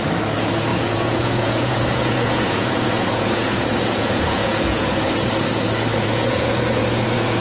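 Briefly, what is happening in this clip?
Forage chopper machine running steadily at speed, a constant low drone with the rushing, rattling noise of green fodder being fed in and shredded.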